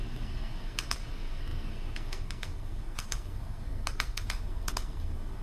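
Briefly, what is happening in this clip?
Remote-control buttons clicking, pressed in quick runs and singly, over a steady low hum.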